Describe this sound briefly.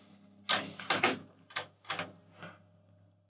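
Snare drum tension rods being finger-tightened by hand, one lug after another.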